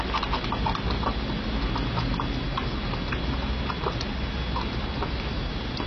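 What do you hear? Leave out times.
A cat eating: many small irregular clicks and ticks of its mouth working the food, over a steady background hiss.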